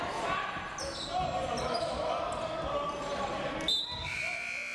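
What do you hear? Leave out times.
Voices and shouting echo through a school gym after a charging foul is called, with a basketball bouncing on the hardwood floor.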